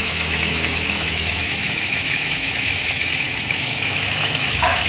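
Whole tilapia frying in hot oil in a pan, a steady sizzle.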